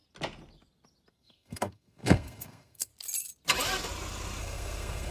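A few separate knocks and thuds as the car doors are shut, the loudest about two and a half seconds in. Then, a little over halfway through, the car's engine starts and keeps running steadily.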